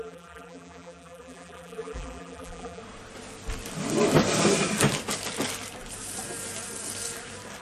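Honeybee buzzing close by. About halfway through, a clear plastic bag crackles loudly as the larva-grafting tool is taken out of it.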